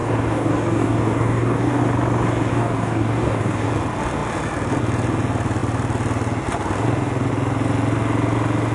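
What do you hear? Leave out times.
Quad bike (ATV) engine running steadily while riding a dirt trail, over a constant rushing noise.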